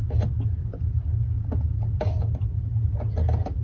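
Irregular small clicks and scrapes of a hand tool prying up the bent-over tabs that hold a mantle clock's rim, over a steady low hum.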